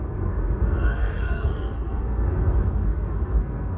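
Steady low rumble of road and engine noise heard from inside a car cruising on a freeway, with a faint brief higher tone about a second in.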